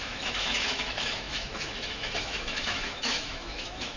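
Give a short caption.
Metal hand cart rattling and clattering as it is pushed along a paved lane.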